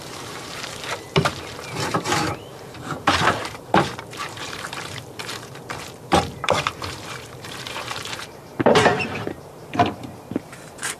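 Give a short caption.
Cooking on a camping gas stove.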